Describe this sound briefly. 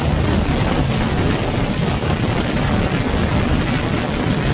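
Yamaha NMAX scooter riding at speed: steady engine and road noise under wind rushing over the microphone.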